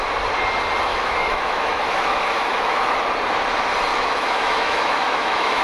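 Large New Holland farm tractor's engine running steadily under load as it pulls a tillage implement through a field: a loud, even engine noise.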